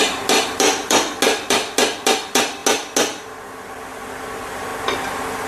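A metal jhara (perforated ladle) tapped about eleven times in quick succession, roughly three sharp metallic taps a second, knocking gram-flour batter through into hot ghee. After the taps stop, the ghee sizzles steadily as the boondi fry.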